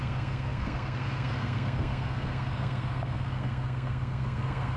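Pickup truck driving on a gravel road while towing a fifth-wheel camper trailer: a steady low engine drone under even road and tyre noise.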